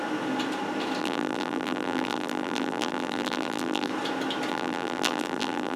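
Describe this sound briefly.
Typing on a computer keyboard: quick, irregular key clicks in bursts over a steady electrical hum.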